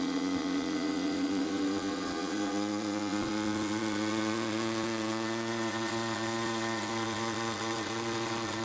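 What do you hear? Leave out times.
Kawasaki KX85 two-stroke dirt bike engine running under way, heard from the saddle.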